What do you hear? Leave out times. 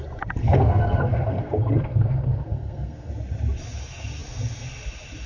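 Scuba diver's breathing heard underwater through a camera's dive housing, over a low rumble.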